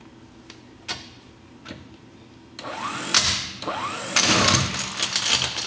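12-volt electric impact wrench on a car wheel's lug nut: a couple of light clicks, then the motor spins up with a rising whine and goes into rapid hammering on the socket, breaking loose a lug nut torqued to 100 foot-pounds.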